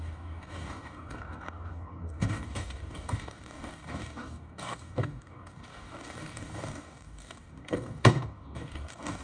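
Cleaver blade knocking and chopping into a hard baked salt crust, with crunching as chunks of the crust crumble off and foil crinkling underneath. Several sharp knocks, the loudest about seven and a half seconds in.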